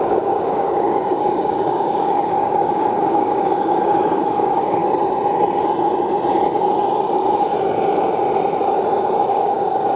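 Small metal-casting furnace running at full heat, giving a loud, steady rushing noise that does not change.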